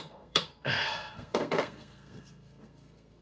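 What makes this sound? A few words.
mallet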